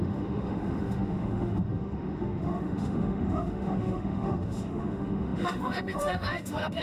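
Road and engine noise of a moving car heard from inside the cabin: a steady low drone with a constant hum, with talking starting near the end.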